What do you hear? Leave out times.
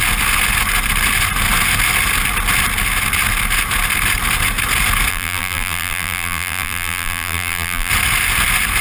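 Riding noise of a Suzuki V-Strom 650 motorcycle at road speed: a steady rush of wind over the camera microphone with the engine running underneath.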